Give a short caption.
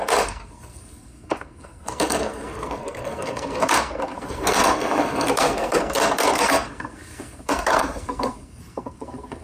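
Plastic balls rolling down the spiral ramps of a plastic ball-drop tower toy, clattering and clicking against the track and dropping into the base, in busy runs with two short lulls.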